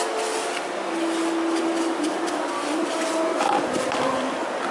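Soft rubbing and scraping of a hand-held pad over the surface of a cement baluster, with two sharp clicks a little past the middle, the first the loudest.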